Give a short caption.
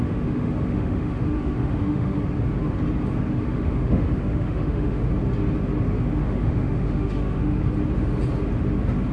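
Steady running noise of a passenger train heard from inside an Indonesian executive coach.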